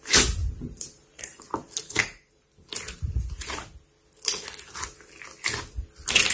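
Slime being squeezed and poked by hand, giving irregular sharp clicks and crackles in clusters with short pauses between them.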